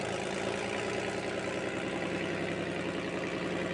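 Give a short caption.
Cummins 220 diesel engine of a four-axle truck-mounted Lima 65-T shovel's carrier running as the machine is driven. It runs steadily.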